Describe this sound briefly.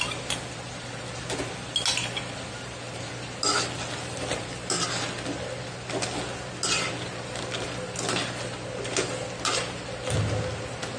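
Metal spoon clinking and scraping against a metal wok while prawns are stirred in sauce.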